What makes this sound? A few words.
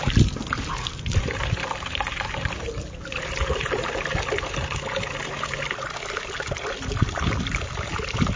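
water tap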